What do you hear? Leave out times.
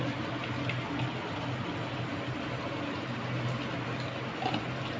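Oil sizzling steadily in a kadai as potato pieces fry on a gas stove.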